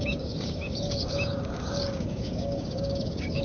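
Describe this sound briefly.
Outdoor birdsong: many small birds chirping with short, high, quick calls throughout, over a steady, faintly wavering lower tone.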